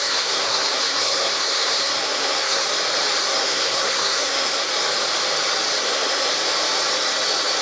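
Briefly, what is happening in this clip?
Electric hand mixer running steadily, its beaters whisking an egg-and-sugar mixture in a glass bowl over simmering water.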